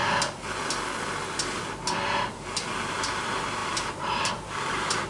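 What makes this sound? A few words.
ticking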